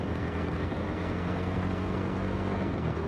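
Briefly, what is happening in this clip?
Bajaj Pulsar NS200's single-cylinder engine running under way.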